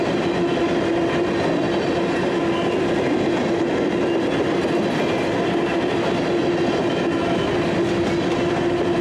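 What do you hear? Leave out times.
Covered hopper cars of a freight grain train rolling past, their steel wheels running steadily on the rails with a constant hum.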